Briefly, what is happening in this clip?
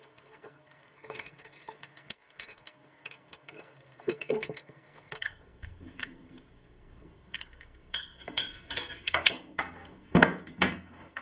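Small brass fittings from a 1955 Muratori sprayer's nozzle clinking and scraping against each other as they are handled and unscrewed, with scattered clicks and spells of rubbing as a fitting is wiped with a cloth.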